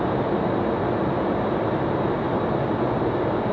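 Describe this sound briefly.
Steady in-flight cockpit noise of an Eclipse 500 light jet: airflow over the cabin and its two Pratt & Whitney Canada PW610F turbofans make an even rush with a constant drone underneath, unchanging throughout.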